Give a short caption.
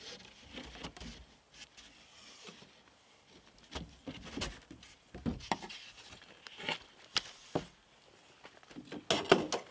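A plywood panel being worked loose, lifted off and laid down against wood: irregular knocks, scrapes and thumps of wood on wood.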